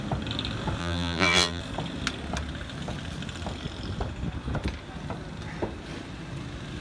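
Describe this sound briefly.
Open-air market ambience: a steady street-traffic rumble with scattered knocks and clicks.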